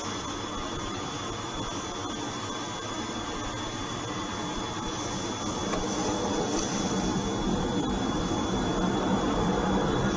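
Loud, steady rushing noise of a moving car's road and wind noise as picked up by a dashcam microphone, with a thin steady high tone running under it.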